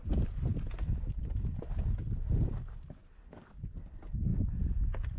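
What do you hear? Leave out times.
Wind rumbling on the microphone, with footsteps and trekking-pole clicks on rock as a hiker climbs a rocky path.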